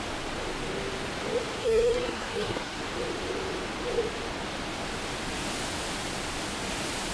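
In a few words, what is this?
owl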